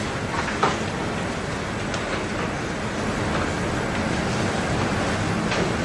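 Steady classroom room noise, with a few faint clicks or rustles, such as paper and pencils.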